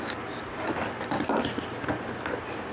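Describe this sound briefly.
Wooden lamp parts being handled by hand: light clicks and knocks.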